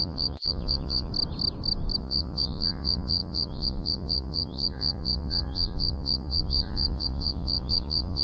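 Crickets chirping steadily, about three to four high chirps a second, over a low, even background rumble of night ambience.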